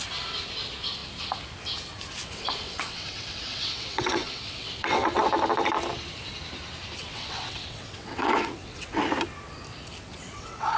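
A stone roller crushing green chillies on a flat grinding stone, with scraping and knocking, mixed with sharp taps of a blade cutting against a wooden block.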